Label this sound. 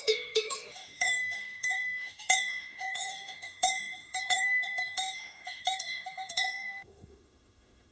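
cowbell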